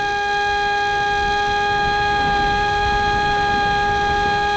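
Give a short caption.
Electric motor and propeller of an RC flying wing, heard from a camera on board: a steady high whine at constant throttle, over a rush of air across the microphone.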